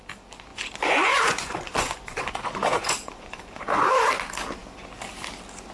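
A zipper on a mesh pencil pouch zipped in two short strokes, about half a second in and about three and a half seconds in, with small knocks and rustles from items being handled between them.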